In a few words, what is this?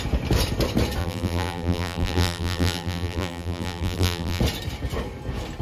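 tram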